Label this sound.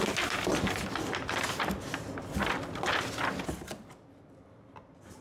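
cardboard box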